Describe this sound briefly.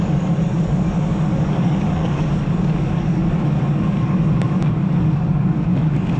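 Steady rush of wind and tyre noise from a road bike being ridden, heard through a bike-mounted GoPro's microphone.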